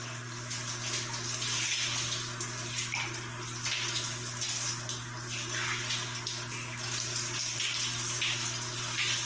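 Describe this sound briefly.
Shower water running from a showerhead and splashing: a steady, flickering rush, with a constant low hum underneath.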